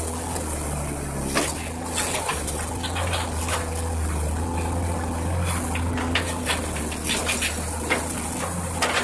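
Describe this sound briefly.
Large Kobelco SK480 hydraulic excavator running steadily under load while its single ripper tooth tears into rocky ground. Sharp knocks and scrapes of rock against the steel tooth come at irregular moments over the drone.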